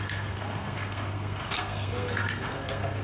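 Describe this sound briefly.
A metal tablespoon clinking against the sugar container and the rim of an aluminium pot as spoonfuls of sugar are measured into tomato sauce: about ten light, scattered clinks, over a steady low hum.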